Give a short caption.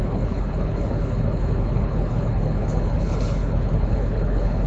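V/Line N class diesel locomotive (EMD 12-cylinder two-stroke) under power pulling away, its steady low rumble growing louder as it approaches.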